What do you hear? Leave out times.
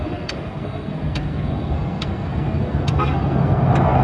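A pickup truck driving past.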